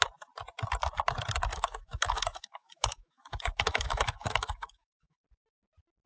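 Irregular bursts of rapid clicks, stopping about four and a half seconds in.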